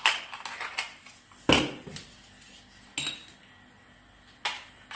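A series of short, sharp metal clinks and knocks, the loudest just after one and a half seconds in, as a stainless steel filter basket is fitted into an espresso machine's portafilter and handled.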